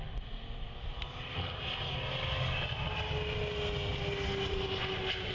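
A 2014 Audi R18 e-tron quattro Le Mans prototype's V6 turbodiesel running at speed as the car passes, its note sliding down in pitch as it goes by over a high hiss. The sound drops away suddenly near the end.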